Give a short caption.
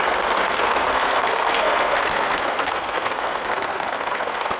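Theatre audience applauding a live opera performance at its close.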